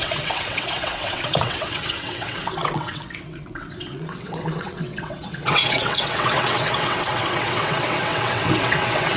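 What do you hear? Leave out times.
Water rushing and swirling through a hose-fed miniature Saxonette toilet bowl in a continuous flush, draining into a sink.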